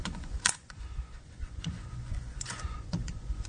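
Hose-clamp pliers clicking and rattling against a metal spring clamp on a small hose in a truck's engine bay. There is a sharp click about half a second in and a few lighter ones near the end.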